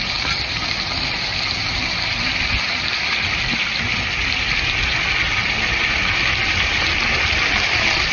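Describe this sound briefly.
Kachki fish curry in poppy-seed gravy sizzling and bubbling in the pan: a steady hiss that grows slowly louder.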